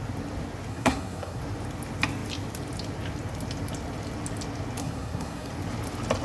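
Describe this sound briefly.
Egg-coated potato patties shallow-frying in hot oil, a steady crackling sizzle. A handful of sharp clicks from the perforated metal spatula on the pan as the patties are turned over.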